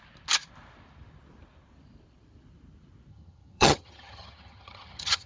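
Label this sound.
shotgun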